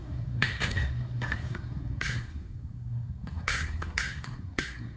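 Long-nosed utility lighter clicked over and over, about ten sharp irregular clicks, some with a brief hiss of gas.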